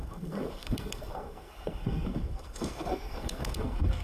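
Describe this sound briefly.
Low rumble of wind and water around a small boat at sea, with scattered knocks and clicks from handling a spinning rod and reel.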